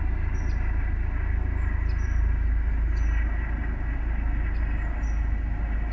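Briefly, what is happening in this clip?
Outdoor ambience by a reedy pond.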